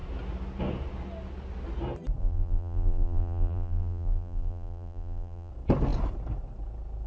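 Car traffic noise heard from inside a moving car: first a hissy road noise, then, after an abrupt change about two seconds in, a deep engine and road rumble. A single sharp knock comes about two-thirds of the way through.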